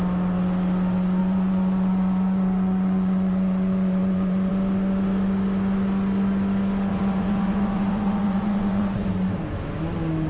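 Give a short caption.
First-generation Dacia Logan Cup race car's four-cylinder engine heard from inside the cabin under hard acceleration.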